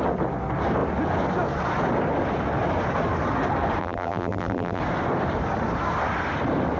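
Loud, steady rushing and rumbling noise with no clear tone or rhythm.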